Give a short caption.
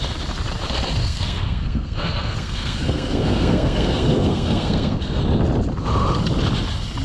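Wind rushing over the camera microphone and tyres on dirt as a mountain bike descends a trail at speed, with short knocks and rattles from the bike over rough ground.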